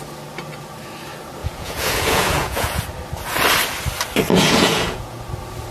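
A cloth kitchen towel rustling as it is spread over the dough, in a couple of swells lasting about three seconds, with one sharp knock partway through.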